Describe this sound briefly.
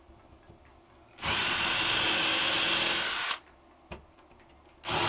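Einhell TE-CD 18 Li cordless drill driver drilling holes into a block of wood. A few short trigger blips come first.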